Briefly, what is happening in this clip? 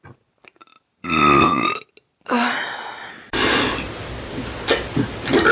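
Women belching.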